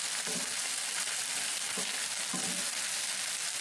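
Lentils in tomato paste sizzling steadily in a cast-iron skillet while a wooden spoon stirs them, with a few short scrapes and knocks of the spoon against the pan.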